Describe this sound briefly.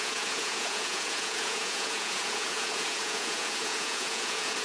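Small garden waterfall pouring over rocks, a steady, even rush of water that does not change.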